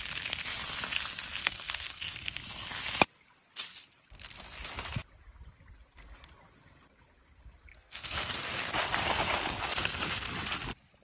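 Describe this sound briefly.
Raw steak sizzling on a hot stone slab over a wood fire, in two loud stretches that cut off abruptly. Between them come scattered taps and clinks of handling.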